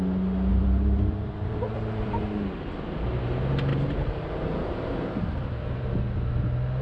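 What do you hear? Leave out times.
Jeep Wrangler JL Rubicon's engine revving up and down over and over under load as it works through sand on a steep off-road climb, over a continuous low rumble of the drivetrain and tires.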